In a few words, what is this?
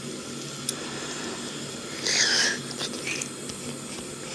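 slurping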